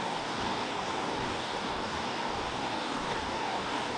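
Small stream's water running, a steady, even rushing with no breaks.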